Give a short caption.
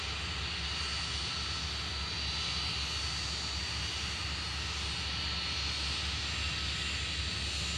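The four ALF 502 turbofan engines of a British Aerospace BAe 146-200 whine at low taxiing power over a low rumble, with several high steady tones. The sound grows steadily louder as the airliner turns and comes closer.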